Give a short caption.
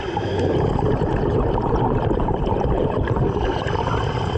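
Underwater breathing of a diver.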